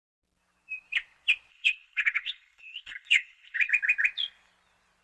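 A small bird chirping: a string of short, sharp chirps with a quick run of repeated notes, ending on one rising note.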